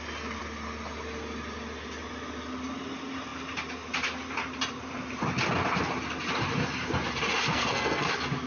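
JCB crawler excavator's diesel engine running steadily, with a few knocks about halfway in. From about five seconds in, stones tumble out of its bucket into the steel body of a dump truck, a loud clattering that lasts about three seconds.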